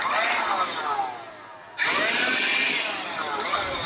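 Black & Decker Dustbuster NVB115JM 3.6 V cordless handheld vacuum running with a high whine. About a second in it is switched off and winds down with a falling pitch. About two seconds in it is switched on again with a rising whine, and it begins to wind down again near the end.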